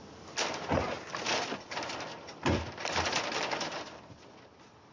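Several sharp knocks, the loudest about two and a half seconds in, each followed by a second or so of rattling and scraping that dies away before the end.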